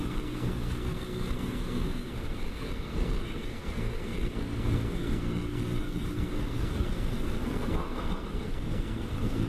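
A Sinnis Akuma 125cc motorcycle's engine running at a steady cruising speed, with heavy wind rumble on the on-bike microphone.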